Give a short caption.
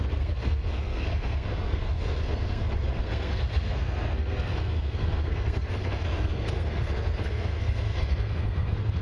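Canadian Pacific Expressway train of semi-trailers on low flatcars rolling steadily past at speed: a continuous noise of wheels on rail, heaviest in the deep low end, holding an even level throughout.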